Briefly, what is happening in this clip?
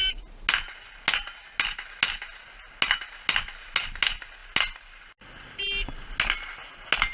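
Pistol-caliber carbine firing quick strings of shots at steel plates, with the plates ringing as they are hit. Each string is a rapid cluster of sharp cracks, and short pauses fall between strings.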